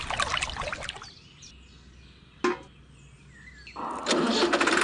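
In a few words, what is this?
water splashing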